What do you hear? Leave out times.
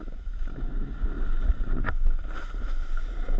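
Snowboard sliding and carving over snow, a continuous hiss and scrape, mixed with wind buffeting the camera's microphone and scattered knocks from the board and the pole.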